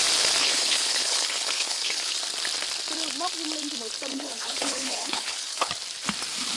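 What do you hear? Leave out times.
Onions and chili paste sizzling loudly in hot oil in a wok, the hiss slowly fading.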